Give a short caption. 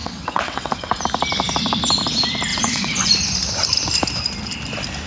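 Songbirds singing and calling in woodland.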